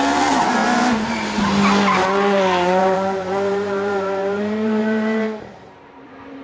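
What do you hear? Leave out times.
Renault Clio R3 rally cars, each with a 2.0-litre four-cylinder engine, passing one after another at racing pace. Each engine revs up and down hard through the gears as the car brakes into and accelerates out of the corners.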